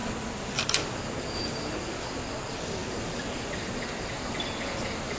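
Steady hiss of hall and recording noise between lines of dialogue, with a sharp double click about half a second in and a few faint, brief high chirps.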